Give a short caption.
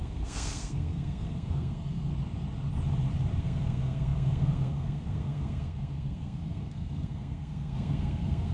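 Steady low drone of the ferry's engines and hull, heard inside a small cabin.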